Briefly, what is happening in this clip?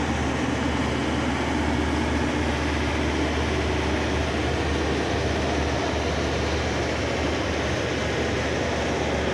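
Katolight 60 kW standby diesel generator set running steadily, its John Deere five-cylinder diesel engine humming at a constant speed inside its sound-suppressing enclosure.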